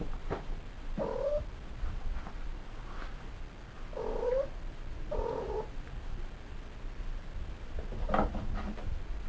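Female cat in heat calling: three short, low calls a second or a few seconds apart, one rising at its end. A brief cluster of sharp taps comes near the end.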